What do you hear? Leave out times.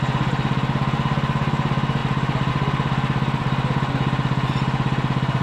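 Portable band sawmill engines running steadily.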